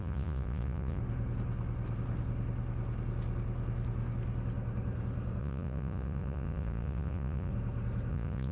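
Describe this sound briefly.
A party fishing boat's engine running steadily: a constant low hum that holds one pitch throughout.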